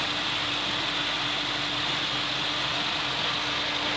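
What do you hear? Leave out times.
UAZ off-roader's four-cylinder petrol engine and drivetrain running while driving through snow, heard from inside the cab.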